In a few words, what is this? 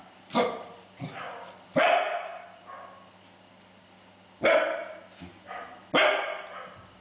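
dog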